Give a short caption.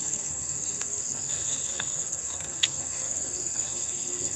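Steady high-pitched chorus of insects, with a few sharp clicks now and then.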